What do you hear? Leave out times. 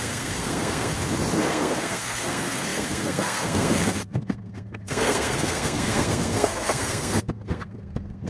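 Pressure washer lance jetting water onto wooden decking.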